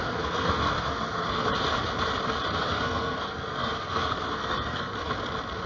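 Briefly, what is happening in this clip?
Bumoto Regnum maxi-scooter under way at road speed.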